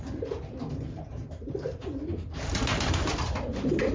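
Racing pigeons cooing, low wavering coos that come and go, with a short burst of rustling about three seconds in.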